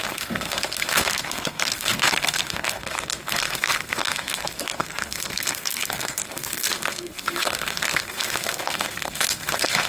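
Clear plastic packaging bag crinkling and crackling in irregular bursts as it is handled and worked open by hand.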